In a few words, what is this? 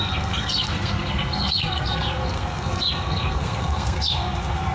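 bird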